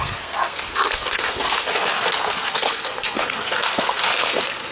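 Alaskan Malamute wading through a shallow creek, its legs splashing and sloshing the water in quick, irregular strokes.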